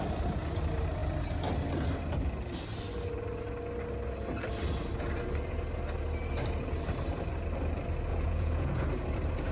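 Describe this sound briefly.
Mack LEU CNG garbage truck running at the curb while its Labrie Helping Hand automated arm lifts and dumps a recycling cart, with a hydraulic whine early on and several sharp bangs as the cart is emptied and shaken into the hopper.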